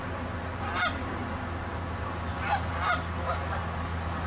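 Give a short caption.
Canada geese on the water honking.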